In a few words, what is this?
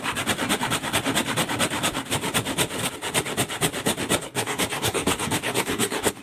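hand saw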